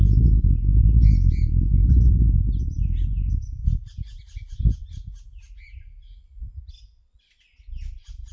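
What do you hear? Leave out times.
Small birds chirping and trilling in short, scattered bursts.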